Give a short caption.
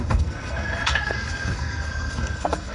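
Goat eating pellets and greens from a metal feed pan, with quick irregular crunches and clinks of its muzzle against the metal.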